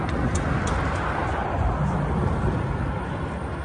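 Steady low rumble of a train moving slowly along the tracks, with no clear beat or sudden sounds.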